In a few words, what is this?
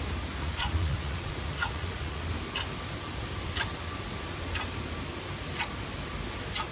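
clock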